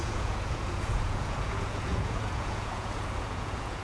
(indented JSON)
{
  "title": "Rue de lArmide, La Rochelle, France - Passerelle toute neuve & Confinement 2",
  "date": "2020-11-12 14:17:00",
  "description": "En début d'après midi, piétons, cyclistes et vélos circulent dans un calme remarquable lorsque la passerelle tout récemment refaite s'ouvre.....passent 2 catamarans, puis la passerelle se referme.... Belle écoute!\n4xDPA4022, cinela cosi et Rycotte, SD_MixPré6",
  "latitude": "46.15",
  "longitude": "-1.15",
  "altitude": "1",
  "timezone": "Europe/Paris"
}